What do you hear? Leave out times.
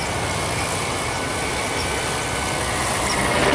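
Large electric quadcopter's motors and propellers humming overhead in flight, a steady whine over a hiss.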